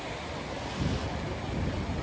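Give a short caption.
Pacific surf breaking over shoreline rocks and washing in white foam: a steady rushing wash with a low rumble underneath.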